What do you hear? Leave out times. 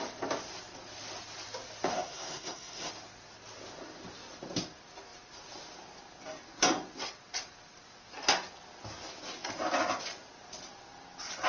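Hand scrubbing along the oiled steel blade of an 1880s Richardson Bros. rip saw.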